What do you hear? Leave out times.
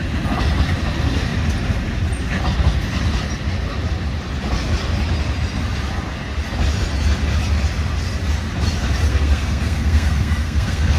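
Norfolk Southern freight train cars rolling past at close range: a steady low rumble with wheels clicking over rail joints.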